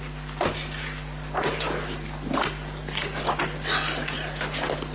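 Pages of a bound document bundle being turned and handled near a microphone: several sharp paper snaps and knocks, about a second apart, with some rustling, over a steady low electrical hum.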